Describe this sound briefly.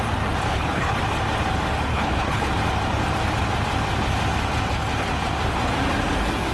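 Vactor 2110 combination sewer truck's diesel power and vacuum system running loudly and steadily.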